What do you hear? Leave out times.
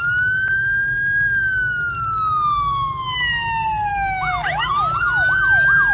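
Recorded emergency-vehicle siren played through a smartphone speaker: a wail rises and slowly falls.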